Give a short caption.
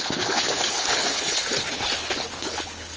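Water splashing and sloshing as an Old English sheepdog wades and plays in a shallow muddy stream.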